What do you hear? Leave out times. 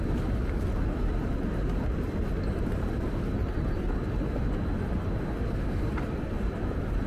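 Steady low rumble of city street background, traffic noise with no distinct events standing out.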